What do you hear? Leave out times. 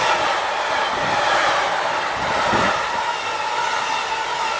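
Intermodal freight train of pocket wagons carrying lorry semi-trailers rolling past at speed: a steady rumble of wheels on rail with a constant high hum over it.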